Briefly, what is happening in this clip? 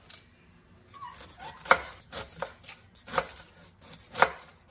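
Chef's knife cutting a whole pineapple on a wooden cutting board: a run of irregular sharp chops as the blade goes through the rind and flesh and knocks on the board.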